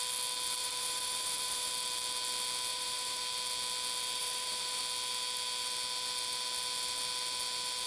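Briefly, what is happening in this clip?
A few light taps.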